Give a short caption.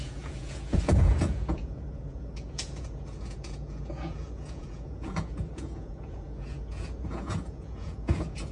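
Handling noises from hands working with tools and small parts.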